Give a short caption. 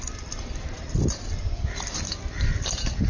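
Hands untwisting and pulling apart the lead wires of a rewound ceiling-fan stator: scattered light clicks and rustles, a few soft knocks, and light metallic jingling.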